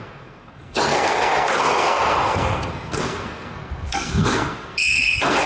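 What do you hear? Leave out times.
Squash rally: the ball is struck hard with rackets and smacks the court walls, several sharp hits ringing in the enclosed court, with brief shoe squeaks on the floor.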